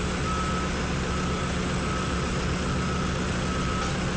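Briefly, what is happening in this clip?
Loud, steady drone of ground machinery on a cargo ramp beside a Boeing 747 freighter.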